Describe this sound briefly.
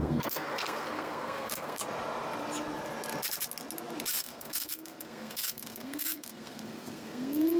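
Metal tools and hardware clinking and clattering during wheel spacer replacement, in irregular clusters of sharp clicks.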